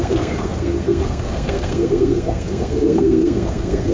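Domestic pigeons cooing, low and repeated, busiest about three seconds in.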